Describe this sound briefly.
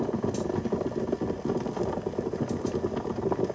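Hot water in a large stockpot on a stove that has just been turned off, giving a steady crackling, bubbling noise with a few sharp clicks.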